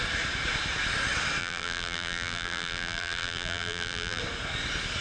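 Electric 2WD short course RC trucks racing: a steady hiss of motor whine and tyres on the dirt, with a brief louder burst about three seconds in.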